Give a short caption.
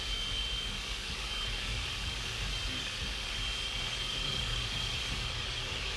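Hamilton Beach countertop blender switching on by itself, its motor spinning up within a moment to a loud, steady high whine and running on without a break.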